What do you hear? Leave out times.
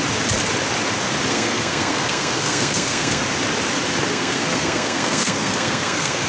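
Steady background hiss with a few sharp clinks of cookware.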